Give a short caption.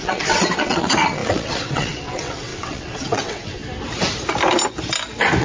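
Hard items knocking and clinking as a hand rummages through a plastic tote of glassware and ceramics, in irregular clatters, with indistinct voices in the background.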